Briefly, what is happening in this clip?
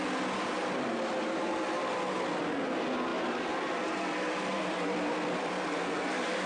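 Winged sprint cars' V8 engines running hard around the track, a continuous blend of engine notes swelling and falling as the cars lap.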